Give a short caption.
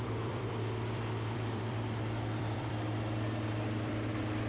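Heavy diesel engine of a farm machine running steadily, a constant loud low hum that does not change in speed.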